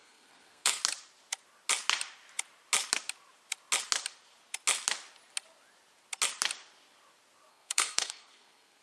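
Daisy Model 74 CO2 BB rifle fired about ten times, roughly one shot a second. Each shot is a sharp pop with a second crack close behind, the BB striking the cardboard target box.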